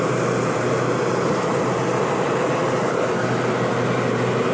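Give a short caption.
JCB 3DX backhoe loader's diesel engine running steadily at a constant pitch while the backhoe arm works.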